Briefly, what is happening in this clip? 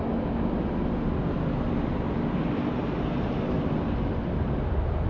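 Steady low rumble of vehicle engines and traffic in a parking lot, with wind buffeting the microphone.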